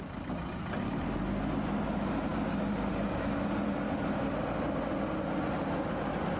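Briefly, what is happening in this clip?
JCB backhoe loader's diesel engine running hard and steadily as the front bucket pushes soil, its note shifting as the revs change.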